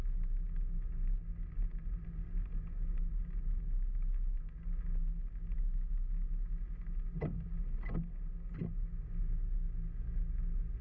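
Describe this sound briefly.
Vehicle driving slowly along a wet gravel road: a steady low rumble of engine and tyres, with scattered knocks and rattles in small clusters as it goes over bumps.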